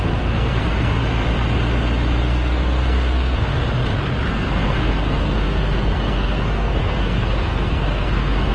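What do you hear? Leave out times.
BMW R1200GS Adventure's boxer-twin engine running under way, with heavy wind and road noise over the camera microphone. The low engine note shifts a few times.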